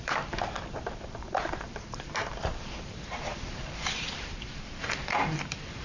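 Scattered clicks and light knocks of hands at work on a laptop keyboard and mouse, with a sharper knock about five seconds in and a brief soft rustle just before it.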